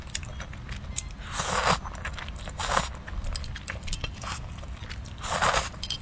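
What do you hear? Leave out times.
A person slurping and chewing saucy noodles close to the microphone.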